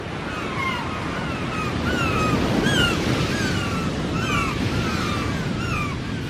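A bird chirping over and over, short calls that each fall slightly in pitch, about two a second, over a steady outdoor background noise.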